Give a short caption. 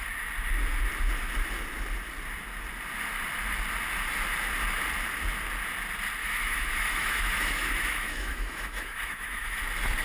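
Snowboard sliding and carving over packed, groomed snow: a steady scraping hiss that swells and eases, with wind rumbling on the GoPro's microphone.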